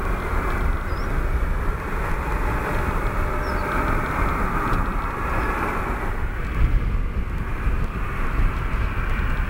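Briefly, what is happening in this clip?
Jet engines of a Boeing 737-800 airliner running with a steady rushing roar as the plane moves along the runway, under a heavy low rumble.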